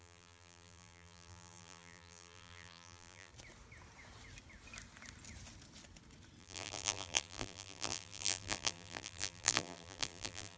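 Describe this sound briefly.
Low steady background noise.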